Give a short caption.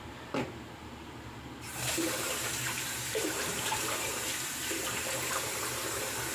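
Bathroom sink tap running steadily.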